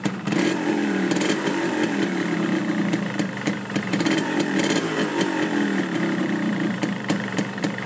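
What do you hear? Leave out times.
1986 Yamaha RX100's two-stroke single-cylinder engine idling through its original exhaust.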